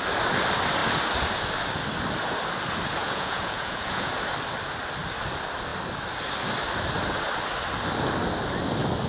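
Small waves washing up on a sandy shore, a steady rush of surf, with wind buffeting the microphone; it swells a little near the end.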